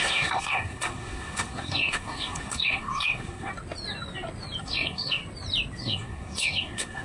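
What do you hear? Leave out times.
Chickens calling in the yard.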